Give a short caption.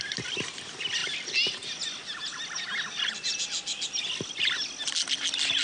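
Wild budgerigars chattering.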